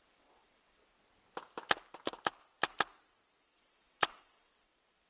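Paintball markers firing: a quick string of about seven sharp shots, then a single shot about a second later.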